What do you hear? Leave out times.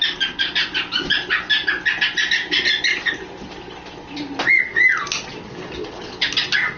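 Pet parrots chattering.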